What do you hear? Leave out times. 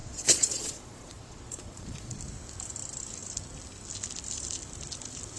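BMX bike being ridden through tricks on asphalt.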